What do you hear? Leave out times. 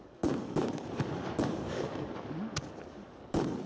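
Aerial fireworks bursting in quick volleys: clusters of sharp bangs and pops in quick succession.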